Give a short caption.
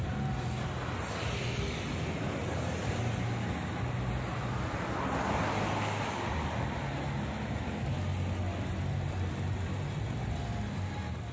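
Steady city road traffic noise, cars passing along the road.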